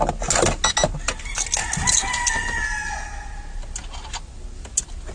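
Car keys jangling and clicking in the ignition switch as the key is turned to accessory to power up a newly wired ETC unit. A rooster crows once in the background for about a second and a half, around two seconds in.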